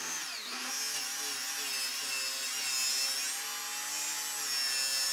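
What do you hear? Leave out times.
Handheld electric circular saw ripping a long wooden board lengthwise, its motor whine wavering with the load of the cut.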